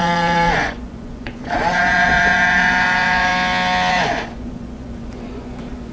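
OWI535 robot arm's small DC gearbox motors whining as the joints move: one run winds down under a second in, and a second starts about two seconds in and runs for about two and a half seconds. Each rises in pitch as it spins up and falls as it stops.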